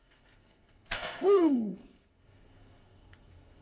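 A sharp click from a toy AK-47 rifle being worked, followed at once by a man's loud 'whooo' that falls in pitch over about half a second.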